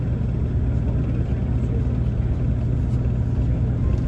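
Mercedes-Benz 814 D minibus under way, heard from inside the passenger cabin: its OM904 LA four-cylinder turbodiesel runs at a steady pace with a low drone, along with road noise.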